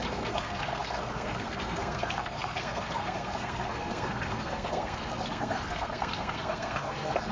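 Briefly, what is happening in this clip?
Steady trickling, splashing water that runs on without a break.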